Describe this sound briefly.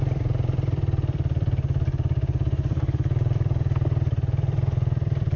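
A vehicle engine running steadily at an even speed, a constant low drone.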